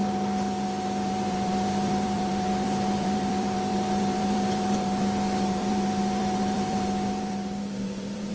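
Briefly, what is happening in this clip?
Electric blower motor of a diesel foundry burner's service cart running with a steady hum on several fixed pitches.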